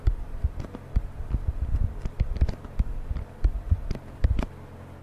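A stylus tapping and knocking irregularly on a tablet or pen-tablet surface while handwriting, with a dull thud under some taps; it cuts off abruptly about five seconds in.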